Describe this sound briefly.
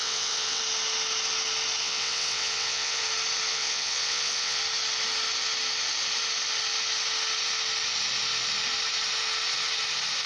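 Bemo RhB model locomotive's ESU LokSound decoder sound from its small onboard speaker as the loco runs slowly.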